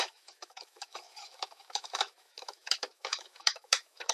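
A cardboard collectible box with a clear plastic window being opened by hand: a string of irregular crackles, taps and rustles as the flaps and packaging are pulled apart and the vinyl figure is drawn out.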